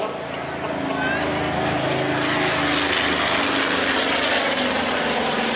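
A propeller aircraft's piston engine running steadily at an even pitch, with voices talking underneath.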